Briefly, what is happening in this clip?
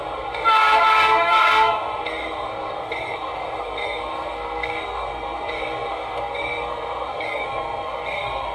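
Sound-equipped model diesel locomotive.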